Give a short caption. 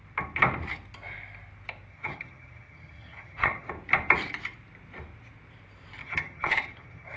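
Flathead screwdriver prying at a brake caliper's slide pin: irregular clusters of metal clicks and scrapes.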